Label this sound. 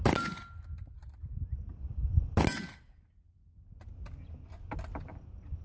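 rifle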